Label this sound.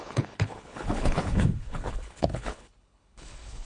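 clock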